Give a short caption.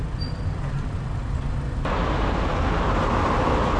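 Roadside traffic: a car passing on the street.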